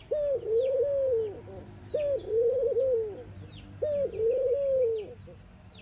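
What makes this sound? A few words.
dove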